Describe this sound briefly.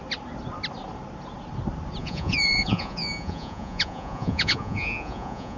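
Common linnet singing: a loose twittering run of short chirps and downward-sweeping whistled notes, in phrases broken by short pauses.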